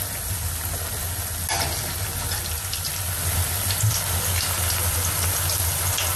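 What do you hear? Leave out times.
Small batter balls deep-frying in oil in a stainless steel pan: a faint, steady sizzle with scattered small pops and crackles.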